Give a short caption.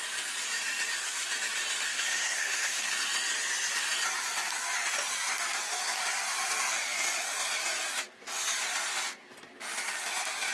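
A kitchen knife taps a few times on a cutting board as it nicks the sinew in slices of pork loin.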